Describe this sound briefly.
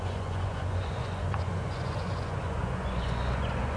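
Outdoor ambience.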